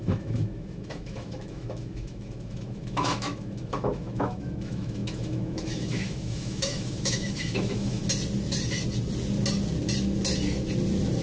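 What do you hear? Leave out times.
Metal kitchenware clanking and knocking now and then, over a steady low hum.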